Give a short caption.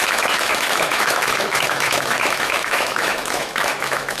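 Audience applause for an orchestra.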